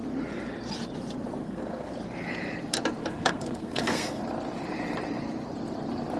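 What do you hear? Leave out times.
Steady rushing background noise.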